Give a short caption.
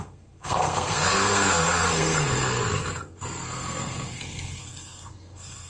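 Handheld milk frother whirring in a small glass jar, whisking melted oils and gradually added water into a cream emulsion. It runs steadily.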